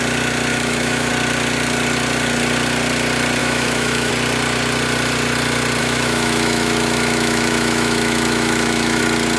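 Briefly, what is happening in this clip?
Small gas engine of a Champion 37-ton hydraulic tire doubling machine running steadily.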